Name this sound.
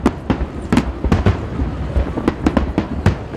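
fireworks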